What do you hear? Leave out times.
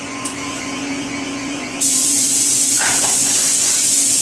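Paint booth ventilation running steadily with a low hum.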